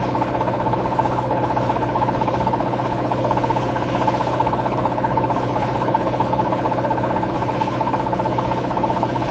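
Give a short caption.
A boat engine drones steadily at a constant pitch.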